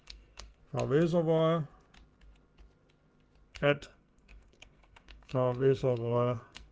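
Typing on a computer keyboard: a run of irregular keystroke clicks as an email address is retyped. A man's voice speaks a few words about a second and a half, three and a half and five and a half seconds in, and is the loudest thing heard.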